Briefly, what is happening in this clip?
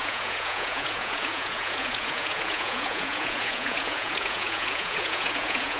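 Small stream running over stones: a steady rush and babble of water.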